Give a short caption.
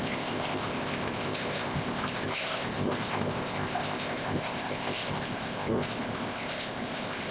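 Ore processing plant machinery running: crusher, belt conveyors and screens make a dense, steady mechanical clatter and rattle with no letup.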